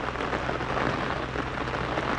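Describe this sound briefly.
Steady rain falling: an even, continuous patter with no break.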